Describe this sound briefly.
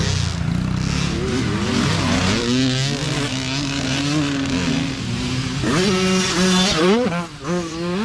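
Mini dirt bike engines revving up and down, their pitch rising and falling with the throttle.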